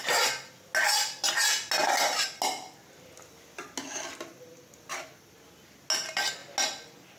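Metal bowl and steel ladle clanking and scraping against the rim and sides of a metal pressure cooker as mashed cooked dal is scraped in and stirred into simmering sambar. A run of sharp clanks in the first three seconds, a few soft ticks, then three quick clanks near the end.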